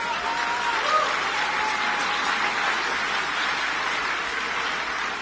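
Audience applauding and cheering, with a few voices calling out over the clapping near the start.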